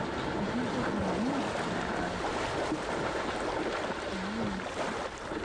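Wildebeest splashing and churning through a shallow river as they cross, the water rushing throughout, with a few short low calls, twice in the first half and once more at about four and a half seconds.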